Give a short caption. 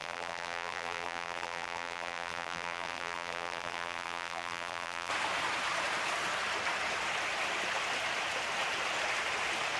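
Muddy water rushing along a freshly dug earthen drainage ditch: a steady, even rush of flowing water.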